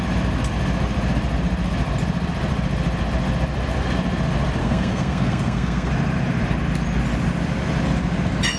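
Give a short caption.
A freight train of covered hopper cars rolling past close by: a steady rumble with wheels clicking over the rail joints.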